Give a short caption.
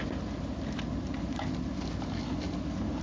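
Syrian hamster scrabbling through shredded-paper bedding.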